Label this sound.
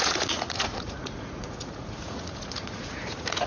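snack wrapper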